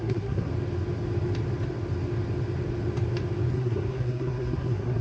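Steady low hum with a few faint clicks, while the dual-fan waist fan's power button is held down and its blades have not yet started.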